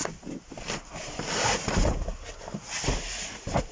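Foam fold-out sofa cushions being unfolded and handled, with irregular soft thumps and rustling, the heaviest thump about two seconds in.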